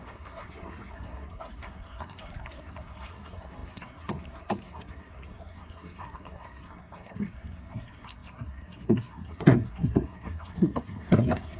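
Water lapping and splashing against the hull of a small sailing dinghy under way, as irregular trickles and slaps over a low steady rumble; the splashes grow louder and more frequent in the second half.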